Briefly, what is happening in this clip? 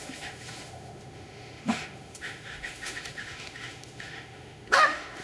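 Jack Russell terrier giving a few single sharp barks.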